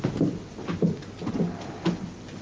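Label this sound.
knocking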